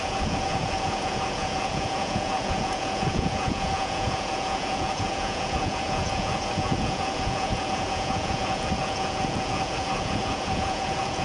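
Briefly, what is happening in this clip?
Conventional milling machine taking a face-milling cut across a metal block at a slow feed rate. The cutter makes a steady, rough cutting noise with a constant high whine running through it.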